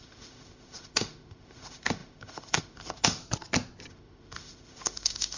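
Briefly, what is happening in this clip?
Foil trading-card pack wrappers being torn open and crinkled by hand, in three bursts, with small clicks of cards being handled between them.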